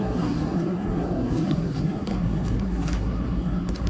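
A motor engine running steadily at constant speed, giving a low, even drone, with a few faint ticks of handling over it.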